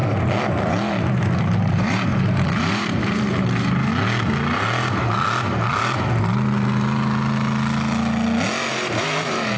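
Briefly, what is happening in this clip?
Mega truck engine revving hard, its pitch rising and falling over and over as the truck accelerates and lets off.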